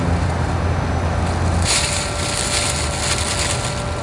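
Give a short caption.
Black plastic garbage bag rustling and crinkling as it is stretched and wrapped over a wooden board, in short bouts.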